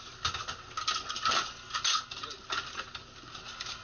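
Hard objects clinking and knocking as luggage and gear are handled: about seven sharp metallic clicks and clatters, irregularly spaced, the loudest near the start and around the middle.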